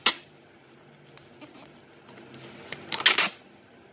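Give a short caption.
Hands packing a cardboard box.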